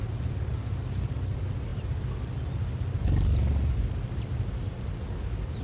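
A few short, high chips from small songbirds at a ground feeding spot, one bright chip about one and a half seconds in and a short falling call near the end, over a faint low steady rumble. A brief louder rush a little past halfway.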